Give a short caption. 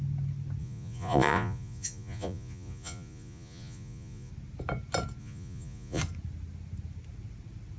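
Kitchen handling sounds.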